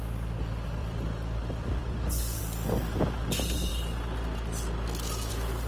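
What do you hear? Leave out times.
Radio-controlled construction models running: a steady low machine hum that shifts pitch in steps.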